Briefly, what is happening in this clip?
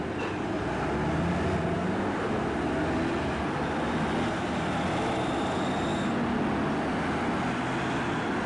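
Busy city traffic passing close by, with a trolleybus among it.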